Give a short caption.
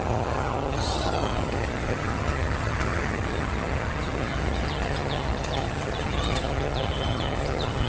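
Birds chirping now and then over a steady low wind rumble.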